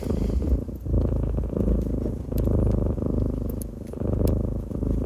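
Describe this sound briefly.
Domestic kittens purring: a continuous low rumble that swells and eases in level.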